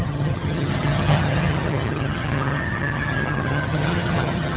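Disk'O amusement ride's spinning disc running along its half-pipe track: a steady rumbling whoosh, with a faint, slowly falling high tone in the middle.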